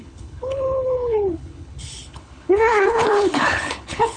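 Ginger tabby kitten growling possessively while gripping a fluffy toy in its mouth: three drawn-out, whining growls, each about a second long, rising then falling in pitch.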